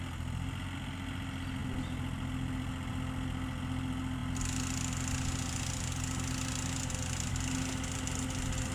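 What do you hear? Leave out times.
Yanmar B32 mini excavator's diesel engine running steadily while it digs, its pitch dipping briefly a few times under load.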